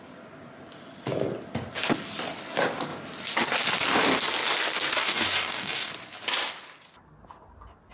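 Plastic and paper bags rustling and crinkling in quick, crackly bursts as they are rummaged through. It starts about a second in, is loudest in the middle, and stops abruptly near the end.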